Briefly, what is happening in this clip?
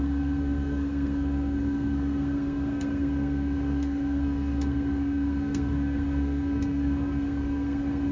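Airbus A320's jet engines heard from inside the cabin during the climb after takeoff: a steady drone with a strong low hum, fainter higher tones above it and a low rumble.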